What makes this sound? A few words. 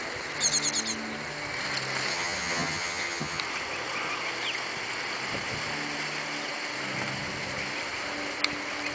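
outdoor ambience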